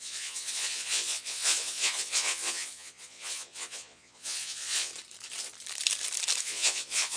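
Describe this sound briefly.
Trading-card pack wrappers being torn open and crinkled by hand, in irregular bouts of crackling.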